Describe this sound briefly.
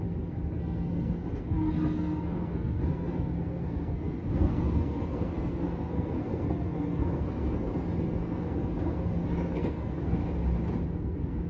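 Cabin sound of a KRL commuter electric train (ex-JR 205 series) running along the line: a steady hum over the rumble of wheels on rail.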